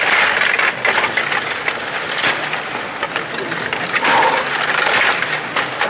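Stiga table hockey game in fast play: rods sliding and spinning and plastic players clattering against the puck and the boards, a dense run of sharp clacks with louder rattling flurries.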